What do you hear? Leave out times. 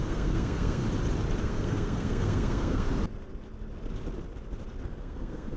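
Motorcycle cruising at highway speed: a steady engine note under heavy wind rush on the microphone.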